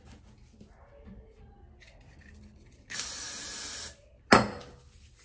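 One steady spray from a handheld spray bottle lasting about a second, followed about half a second later by a single sharp knock.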